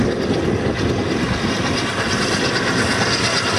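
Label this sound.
steam train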